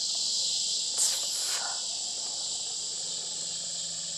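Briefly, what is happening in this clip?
Steady, high-pitched chorus of insects singing in the dark.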